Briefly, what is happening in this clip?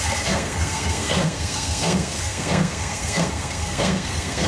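Ivatt class 2MT tank steam locomotive pulling away with a train of coaches.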